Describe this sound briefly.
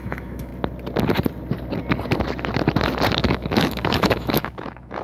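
Close rustling and many irregular small clicks as hands and clothing move right by the microphone while the hook and line are handled.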